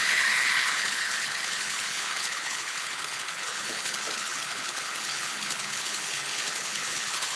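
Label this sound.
model train horn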